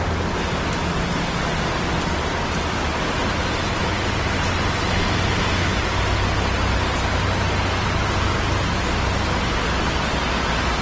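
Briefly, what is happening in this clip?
Light rain dripping on concrete close by, over the steady hiss and rumble of busy traffic on wet roads below.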